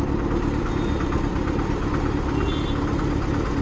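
Kawasaki Z900's inline-four engine idling steadily.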